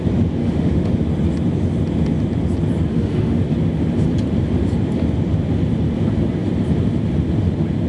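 Steady cabin noise of an easyJet Airbus A320-family jet airliner climbing after takeoff: engine and rushing air noise heard from a seat over the wing, a deep, even rumble that does not change.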